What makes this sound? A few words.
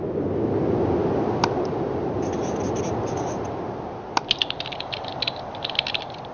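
marker pen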